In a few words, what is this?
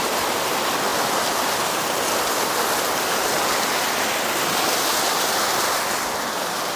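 flowing water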